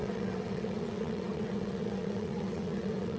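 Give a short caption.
Engine idling: a steady drone with a constant low hum that does not change.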